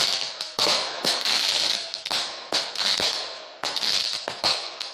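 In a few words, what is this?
fireworks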